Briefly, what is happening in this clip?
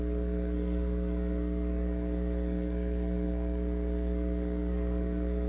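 Steady electrical mains hum in the recording: a constant low buzz with many evenly spaced overtones, unchanging throughout.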